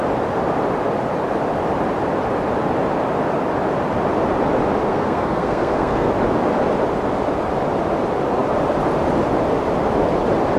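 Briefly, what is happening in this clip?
Steady rushing white noise with slow, gentle swells in loudness and no pitched hum or distinct events.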